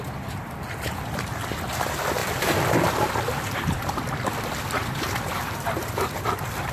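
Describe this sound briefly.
Dogs playing and wading in a shallow stream, with splashing in the water.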